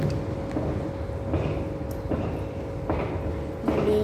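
Steady low mechanical hum with a thin constant whine above it, broken by a few soft knocks.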